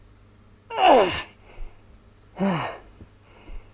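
A man's voiced exhalations of effort, two of them about a second and a half apart, each falling in pitch, as he strains through a floor exercise.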